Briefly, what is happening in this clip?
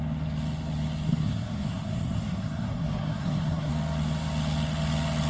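Kubota L5018VN tractor's 50 hp four-cylinder diesel engine running steadily under load as it drives a rotary tiller through dry stubble. It grows steadily louder as the tractor approaches.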